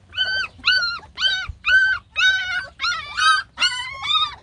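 Puppy whining: a steady run of short, high-pitched whines, about two a second.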